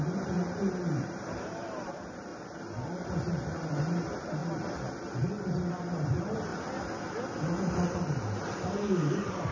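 A voice talking indistinctly throughout, over a faint steady drone from a display aircraft's engine and a thin high steady whine.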